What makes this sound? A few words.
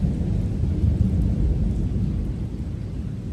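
thunder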